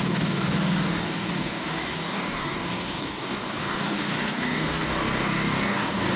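Steady low mechanical hum, with a couple of faint clicks about three and four seconds in.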